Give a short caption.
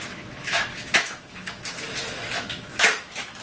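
A pack of football trading cards being opened and handled: a string of short rustles and crinkles of the wrapper and cards sliding against each other.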